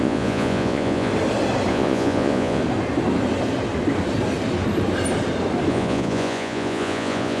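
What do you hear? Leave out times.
BNSF double-stack intermodal freight train passing close by: loud, steady noise of loaded container well cars rolling over the rails.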